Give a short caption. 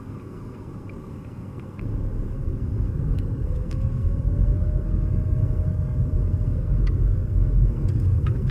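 Steady low rumble of a car driving slowly on a paved road, heard inside the cabin.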